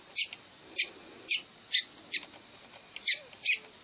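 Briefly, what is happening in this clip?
Newly hatched bird chick cheeping.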